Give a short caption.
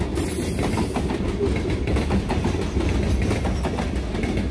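Freight train cars rolling past close by: a loud, steady rumble with rapid clattering of wheels over the rail joints, and a few brief high squeaks.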